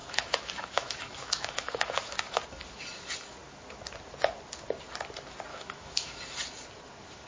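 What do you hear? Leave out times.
Silicone spatula stirring a beaten egg into creamed butter and sugar in a glass bowl.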